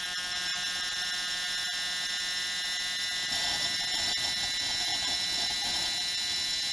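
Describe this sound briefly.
A 180 Hz saw wave played by a Bluetooth speaker sealed in a vacuum chamber, picked up by a microphone inside the chamber at air pressure near that of the summit of Mount Everest while air is slowly let back in. It is a steady buzzing tone whose upper overtones are stronger than its low pitch.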